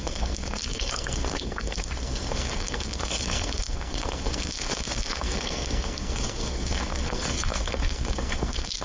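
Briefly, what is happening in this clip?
Close-miked mouth sounds of a person biting and chewing food.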